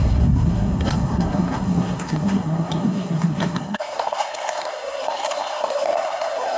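Small clicks and rattles of a metal light-fixture swivel bracket being handled against a plastic electrical junction box. About four seconds in, the sound cuts abruptly to a thinner track with faint steady tones.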